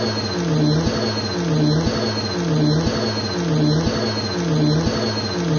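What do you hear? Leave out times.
Bissell upright vacuum cleaner running over a shag rug.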